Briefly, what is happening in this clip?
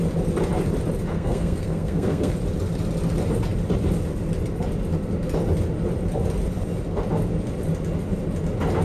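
KiHa 40 diesel railcar under way, heard from inside the car: a steady low drone of the diesel engine and running gear.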